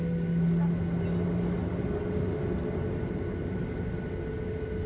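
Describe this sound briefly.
Boeing 737-800's CFM56 turbofan engines running at taxi power, heard from inside the cabin as a steady low hum.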